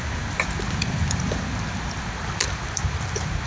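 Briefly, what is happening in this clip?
Raccoons foraging in birdseed close to the microphone.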